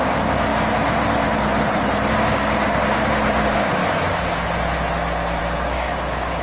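Heavy multi-axle truck engine running steadily, a deep hum under a wide rushing noise, its note dropping slightly about halfway through.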